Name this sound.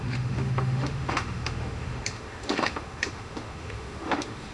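engine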